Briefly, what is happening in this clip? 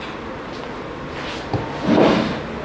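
A small wooden desk drawer being slid open and handled: wooden scraping and a series of sharp knocks.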